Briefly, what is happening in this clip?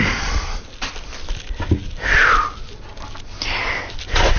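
Rustling and crunching of footsteps over dry, leaf-strewn dirt, with many small clicks.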